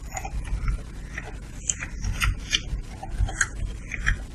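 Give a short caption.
Computer keyboard typing.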